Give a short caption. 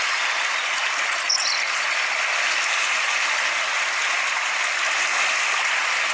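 River water rushing over rocks in a steady hiss, with a few short bird chirps now and then.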